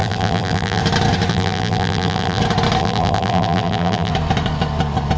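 Snowmobile engine in a golf cart running under power as the cart drives off over dirt, a steady fast-firing engine note that grows slightly fainter as it pulls away.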